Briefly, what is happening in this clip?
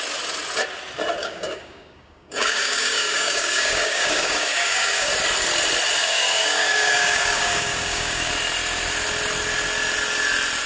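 DeWalt jigsaw cutting through galvanized sheet-steel cable trunking, its blade rasping steadily through the thin metal.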